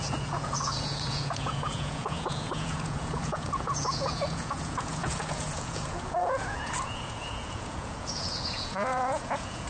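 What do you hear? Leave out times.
Backyard hens clucking as they feed on a cantaloupe half.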